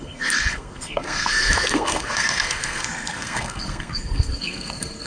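A hooked bass splashing at the water's surface in irregular bursts as it is drawn in to the bank to be landed.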